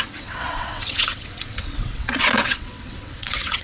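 Wooden pestle stirring pounded palm-nut pulp with warm water in a wooden mortar: a few separate wet slops and splashes, the loudest about two and a half seconds in. The pulp is being loosened with the water so it can be strained for nyembwe sauce.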